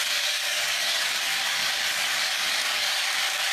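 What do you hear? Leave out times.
The onboard sound decoder of an HO scale Bachmann NS 1066 heritage SD70ACe model diesel, playing through its small speaker.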